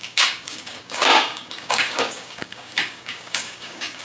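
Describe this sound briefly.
A dog nosing and mouthing at a small gift-wrapped present, the wrapping paper crinkling and tearing in irregular crackles.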